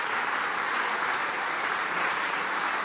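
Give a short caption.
Concert audience applauding steadily, a dense wash of many hands clapping.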